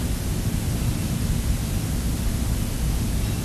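Steady hiss with a low rumble underneath: room tone with no distinct event.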